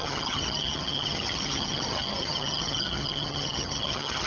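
Insects chirping in a steady, rapidly pulsing high-pitched chorus over low background noise. A short burst of noise comes about four seconds in.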